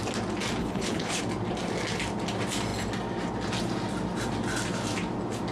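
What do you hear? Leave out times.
Small clear plastic hardware bag of tack nails crinkling and rustling as it is handled and the nails are picked out, a run of short irregular crackles.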